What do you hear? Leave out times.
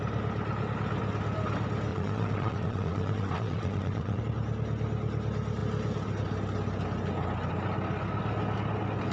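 Heavy diesel engine running steadily at close range, an even low engine note that holds without change.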